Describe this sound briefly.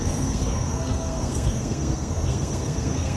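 Steady high-pitched insect trill over a low background rumble, with a few faint clicks and rustles from hands picking pepper elder stems.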